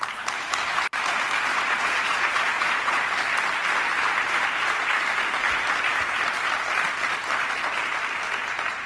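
Audience applauding steadily for several seconds, easing off slightly near the end.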